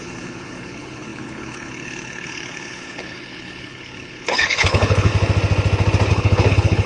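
Yamaha NMAX scooter's single-cylinder engine being started about four and a half seconds in, catching at once and settling into a steady pulsing idle.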